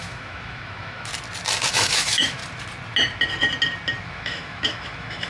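Serrated bread knife sawing through a thick toasted sandwich, the blade scraping through the crisp crust. The loudest strokes come close together about one and a half seconds in, then a run of shorter cuts fades out near the end.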